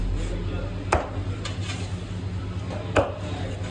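Heavy cleaver chopping through Indian salmon steaks and striking the wooden chopping block, two sharp chops about two seconds apart, over a steady low hum.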